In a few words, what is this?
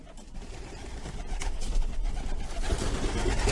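dove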